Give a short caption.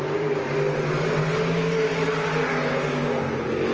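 Winged dirt-track sprint car's V8 engine running hard on a time-trial lap, steady with small rises and dips in pitch.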